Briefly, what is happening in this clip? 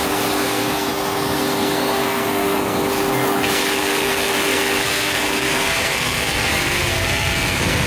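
Stationary edge belt sander running with a steady hum while the edge of a wooden rudder blade is sanded.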